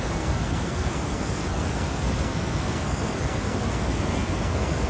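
A steady rushing noise, even at low and high pitches, with nothing standing out.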